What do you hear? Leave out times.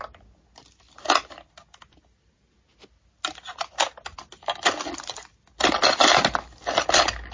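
Mini Dubble Bubble gumball machine being worked by hand: clicks and rattles from the dispensing knob turning and gumballs dropping out. They come in several short bursts.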